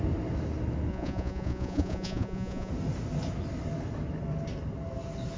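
Commuter electric train running slowly through a station, heard from inside the front car: a steady low motor hum and wheels on rail, with a few faint clicks.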